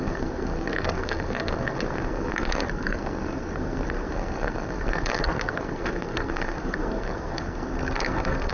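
Ford Bronco driving off-road, heard through a dashcam inside the cabin: a steady low rumble of engine and tyres with irregular knocks and rattles over bumps, the sharpest about two and a half and five seconds in and a cluster near the end.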